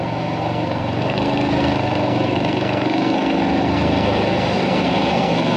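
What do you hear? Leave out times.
ATV engine running steadily, growing gradually louder.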